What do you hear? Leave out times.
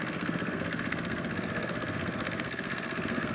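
Two-wheel walking tractor's single-cylinder diesel engine running continuously under load as it tries to drive its mud-caked wheels and a loaded rice-sack trailer out of deep mud.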